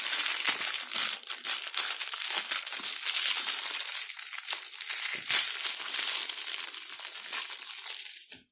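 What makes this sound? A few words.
plastic wrapper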